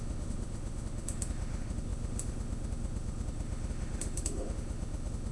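Steady low hum with a few sharp, light clicks scattered through it, some in quick pairs and threes.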